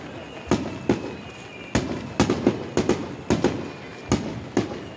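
Aerial fireworks from a star mine barrage: about a dozen shell bursts going off in quick, irregular succession, each a sharp bang with a short echo. The bangs thin out and grow fainter near the end.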